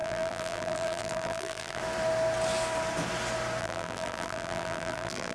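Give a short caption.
Motor-driven stainless-steel stir-fry kettle running with a steady whine over a low hum, its agitator churning the load around the pan.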